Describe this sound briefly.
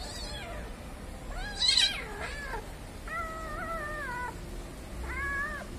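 Cats meowing, about six separate meows.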